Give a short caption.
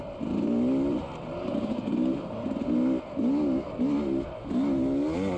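Dirt bike engines running over rough trail, the throttle blipped up and down in many short rev bursts over a steady engine note.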